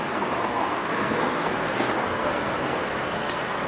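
Steady city street noise: an even hiss of passing traffic with no distinct events.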